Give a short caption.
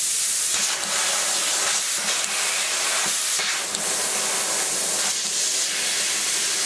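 Fiber laser cutting head cutting sheet metal, its assist gas jet hissing loudly and steadily through the nozzle.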